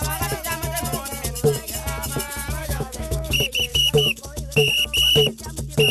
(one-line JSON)
{"title": "Kariyangwe, Binga, Zimbabwe - Playing Chilimba...", "date": "2016-07-23 11:10:00", "description": "Chilimba is a traditional form of entertainment among the Batonga. Playing Chilimba involves a group of people, often women, in joyful singing, drumming and dancing. The lyrics of the Chilimba songs may however also contain teachings, such as here, “don’t fall in love with a married person”.\nIn contemporary Chitonga, the word “chilimba” also means “radio”.", "latitude": "-17.98", "longitude": "27.51", "altitude": "887", "timezone": "GMT+1"}